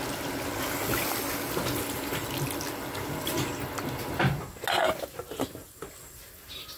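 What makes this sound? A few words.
pouring water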